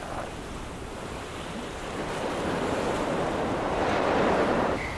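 Sea surf washing, swelling into a louder surge about three and a half to four and a half seconds in that cuts off abruptly.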